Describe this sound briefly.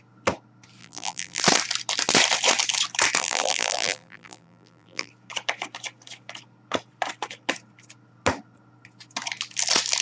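Hockey card packs being torn open.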